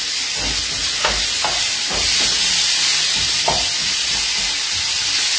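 Escarole sizzling in an oiled frying pan while it is stirred, with a steady hiss and a few light knocks against the pan.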